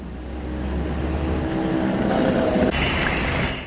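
Street traffic: a motor vehicle's engine running close by, growing louder over the first three seconds, then easing off and fading near the end.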